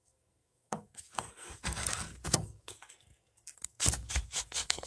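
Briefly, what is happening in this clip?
Handling noise close to the microphone.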